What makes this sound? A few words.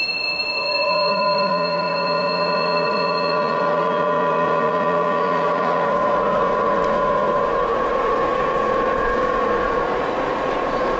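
drone music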